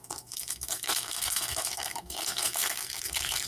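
Foil trading-card pack wrapper being torn open and crinkled in the hands: a continuous run of short, crisp crackles.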